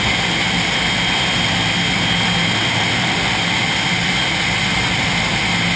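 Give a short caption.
Steady drone of a B-29 Superfortress's four Wright R-3350 radial engines and propellers in cruising flight, heard from inside the cabin.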